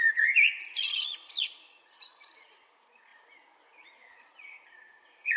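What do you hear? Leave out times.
Male common blackbird singing.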